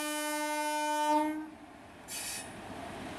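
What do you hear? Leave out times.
WAP-4 electric locomotive sounding its horn: a brief high note.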